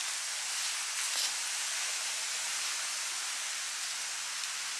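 Wind rushing through the forest trees, a steady, even hiss of moving leaves, with one short click about one and a half seconds in.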